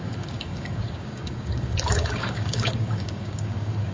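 Small splashes and drips at the surface of a garden fish pond as shrimp are fed to the fish, over a low steady rumble; a quick cluster of splashes comes about one and a half seconds in.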